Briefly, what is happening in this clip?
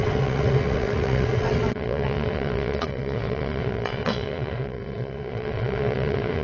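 Steady kitchen hum from a pot of water boiling on a gas burner, with a few light clinks of metal cookware.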